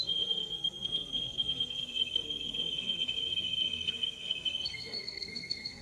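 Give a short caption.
Male canary singing.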